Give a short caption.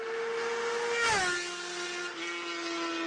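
A motorcycle passing by at speed.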